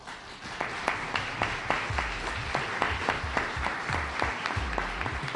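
Audience applauding, breaking out suddenly and keeping up steadily, with individual claps close to the microphone standing out.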